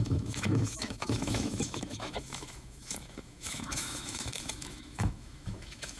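Topps Chrome trading cards being handled and flipped through by hand: scattered light clicks and slides as the glossy cards rub and tap against each other, with some crinkling of a foil pack wrapper.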